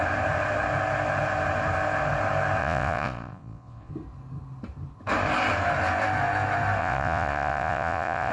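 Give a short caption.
Small electric citrus juicer's motor running as lemon halves are pressed onto its spinning reamer.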